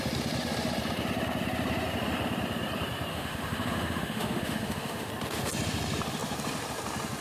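Motorcycle engine running steadily as the bike rides slowly over a stony riverbed, with a brief clatter about five and a half seconds in.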